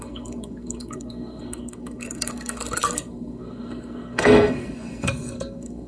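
Thick, slimy marshmallow-root infusion dripping and oozing through a metal mesh strainer into a measuring cup, with soft scattered drips and small clicks. A single sharp knock with a short ring comes about four and a half seconds in, then a smaller click.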